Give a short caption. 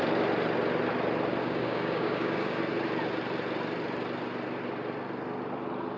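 Cub Cadet ZTS1 zero-turn riding mower running steadily while mowing, its engine fading smoothly as the mower drives away.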